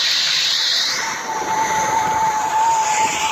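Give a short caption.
Tyres squealing and hissing under wheelspin on a Jeep Liberty 2.8 CRD during a skid.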